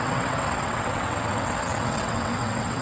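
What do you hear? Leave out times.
Steady high-pitched drone of insects, with a low steady hum underneath.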